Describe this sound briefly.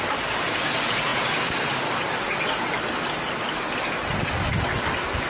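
Heavy rain falling steadily, a dense even hiss of drops.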